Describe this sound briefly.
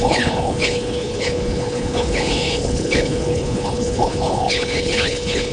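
Outdoor bush ambience of wild birds calling.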